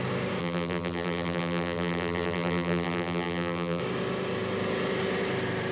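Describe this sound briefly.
Stump grinder's engine running steadily under load, its cutter wheel grinding into a large sequoia stump.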